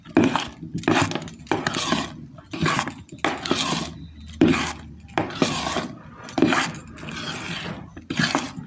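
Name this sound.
spoon in bowl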